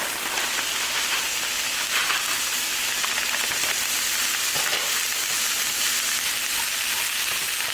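Frozen cauliflower rice sizzling steadily in hot olive oil in a frying pan with sautéed vegetables, with a wooden spatula scraping and stirring it near the end.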